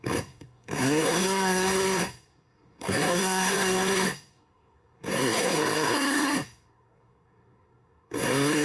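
Rewound Ford Model A motor-driven electric horn being test-sounded: a few short taps, then four blasts of about a second and a half each. The pitch rises at the start of each blast as the armature spins up, then holds steady.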